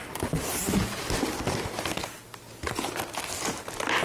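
Cardboard shipping box being pulled open by hand: stiff cardboard flaps scraping and rustling, with scattered knocks and one sharp knock a little over a second in.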